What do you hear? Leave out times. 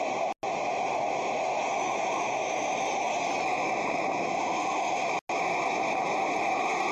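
Hurricane-force wind blowing with driving rain, a loud, steady noise that drops out for an instant a few times.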